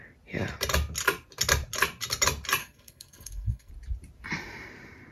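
A quick run of irregular clicks and rattles lasting about two seconds, followed by a few soft low thumps.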